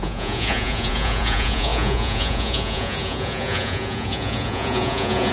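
Water spraying steadily from an old, high-flow handheld RV shower head into the bathtub: a generous stream that burns through a lot of water.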